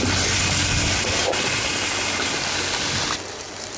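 Vegetables sizzling in an iron wok over a wood fire, a steady frying hiss with a few faint clicks, which drops off sharply about three seconds in.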